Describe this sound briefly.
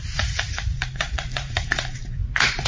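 A run of small, quick clicks and taps with some plastic crinkling: handling diamond-painting resin drills, tools and the canvas's plastic cover film.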